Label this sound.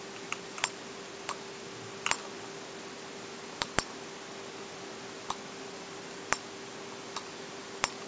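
clicks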